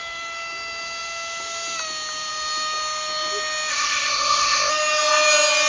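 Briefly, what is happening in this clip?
Model MiG jet flying overhead, its motor a steady high whine.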